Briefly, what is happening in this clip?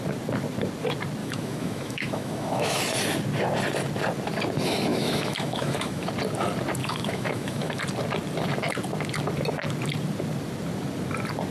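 Close-miked chewing of mouthfuls of fried rice, full of small crunches and wet mouth clicks, with a metal spoon scraping the glass plate now and then.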